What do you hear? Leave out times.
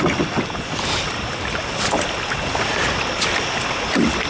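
Small boat moving up on a fishing float: a low boat-motor hum comes and goes in short spells, over water sloshing along the hull and scattered knocks and splashes.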